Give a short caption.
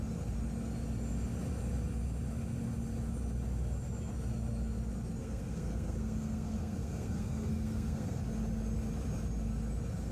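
Cabin noise of a Boeing 717-200 on final approach with flaps extended: a steady low rumble of airflow and the rear-mounted Rolls-Royce BR715 turbofans, with a steady hum and high engine whines that drift up and down in pitch a few times as thrust is adjusted.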